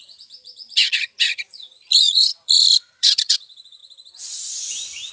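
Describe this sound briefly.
Oriental magpie-robin (white-bellied kacer) singing insistently: loud bursts of rapid whistled notes and trills broken by short pauses.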